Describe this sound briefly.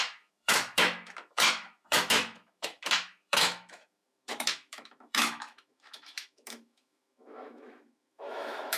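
Small neodymium magnetic balls clicking and snapping together as they are handled and pressed into blocks.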